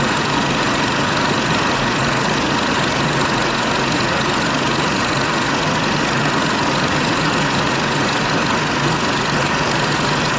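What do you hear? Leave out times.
Steady, unchanging engine noise of armoured vehicles driving past, mixed with a strong even hiss.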